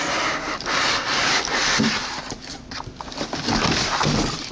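Rustling and scraping of a cardboard box, moulded pulp packing inserts and a plastic sleeve as packing is pulled out of a laptop box, with a few light knocks, the clearest about two seconds in and near the end.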